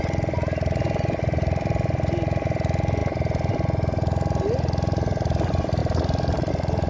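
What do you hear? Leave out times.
Fishing boat's engine running steadily while the boat is under way, a constant low hum with no change in speed.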